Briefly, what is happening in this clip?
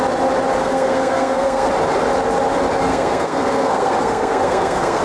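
Škoda 14 Tr trolleybus heard from inside while it runs: a steady rumble of the moving vehicle with the whine of its electric drive.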